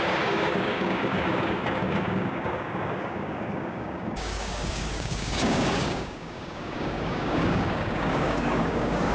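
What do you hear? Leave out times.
Thunder rumbling loudly over rain.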